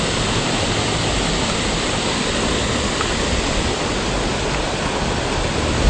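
Steady rushing of water pouring over a spillway.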